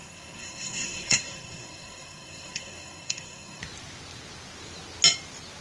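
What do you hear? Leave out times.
Kitchen knife clinking against a ceramic plate as a mango is sliced on it: about four sharp clinks with a few faint ticks between.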